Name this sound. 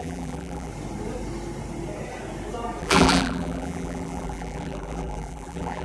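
dough sheeter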